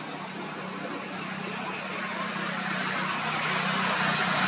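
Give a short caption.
A motor vehicle drawing nearer: a steady engine hum under a rushing noise that grows steadily louder.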